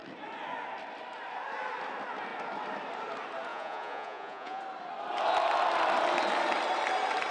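Arena crowd noise at a roller hockey match, swelling into loud cheering about five and a half seconds in as a goal is scored.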